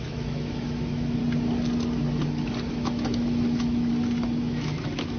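Steady low mechanical hum from a refrigerated display case, its fans running behind the vent grille, growing louder in the middle as the case is approached. A few light clicks and rustles come over it.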